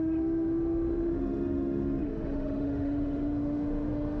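McLaren 675LT's twin-turbo V8 pulling hard at high revs, its note rising slowly. About two seconds in the pitch steps down with a quick upshift, then climbs again.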